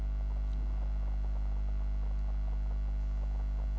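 Steady, low electrical mains hum with its overtones, on an otherwise idle microphone.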